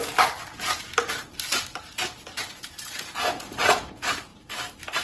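Hand-twisted salt grinder grinding salt, a run of short gritty crunches, two or three a second.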